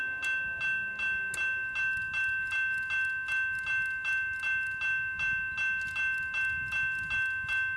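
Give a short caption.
Railroad grade-crossing bell ringing steadily at an even, rapid rhythm as a freight train approaches.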